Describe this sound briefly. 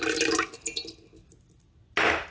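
Liquid poured into a stainless steel mixing bowl in two pours, water and melted butter splashing against the metal.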